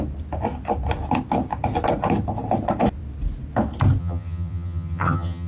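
Flat-blade screwdriver driving a small steel screw into a straight grinder's housing: a quick run of small clicks and scrapes for about three seconds, then a few separate clicks.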